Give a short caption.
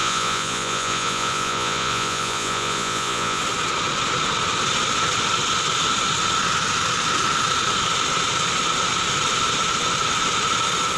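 Large vertical bandsaw running steadily with a constant high whine, its blade cutting through short log sections fed by hand.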